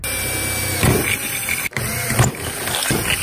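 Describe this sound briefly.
Makita cordless drill with a 4 mm bit drilling through a thin stainless steel tray: the motor runs under load with irregular sharp knocks.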